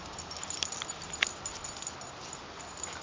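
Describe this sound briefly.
French bulldog puppies play-wrestling on concrete: scuffling with scattered short clicks.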